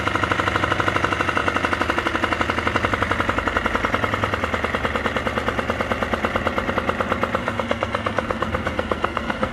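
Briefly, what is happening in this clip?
3D-printed rhombic-drive Stirling engine running, a fast rhythmic clatter from its plastic mechanism.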